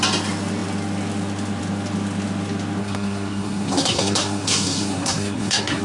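A metal ladle scraping and clanking against a carbon-steel wok as rice is stir-fried, with a steady low hum underneath. The clanks come in quick bunches from about three and a half seconds in.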